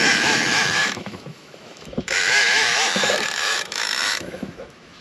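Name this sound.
fishing reel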